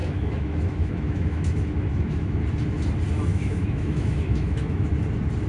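Class 385 electric multiple unit running steadily at speed, heard from inside the carriage: a continuous rumble with a steady motor tone and a few faint clicks.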